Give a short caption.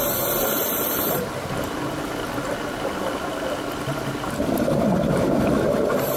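Scuba diver breathing through a regulator underwater.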